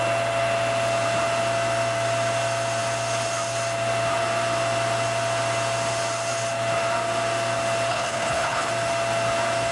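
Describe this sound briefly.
RF45 CNC mill conversion's spindle running at about 6800 RPM while a 1/8-inch cutter mills the front 3D lightening panels of a 1911 pistol slide: a steady whine with a hiss over it, unchanging throughout.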